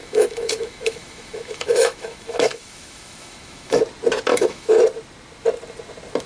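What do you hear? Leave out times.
Hands handling plastic electrical parts on a wooden table: irregular clicks, taps and knocks as a lamp socket, plug and screw terminal block are turned, fitted and set down, with two louder knocks.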